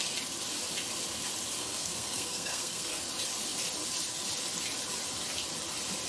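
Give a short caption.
Italian sausage meat sizzling steadily as it browns in a frying pan, with occasional light clicks of a utensil against the pan as the meat is broken up.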